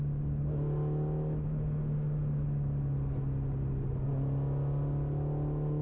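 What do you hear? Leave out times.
Peugeot 106 Quicksilver's four-cylinder petrol engine, heard from inside the cabin, held at steady high revs under load at track speed.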